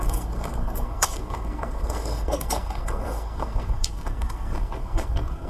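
Close-up eating sounds of a person slurping noodle soup and chewing, with many short wet smacks and clicks of the mouth over a low steady hum.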